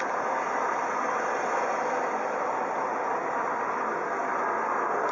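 Eurocopter EC135 twin-turbine helicopter flying low overhead, its rotors and engines making a steady, even drone that holds without change.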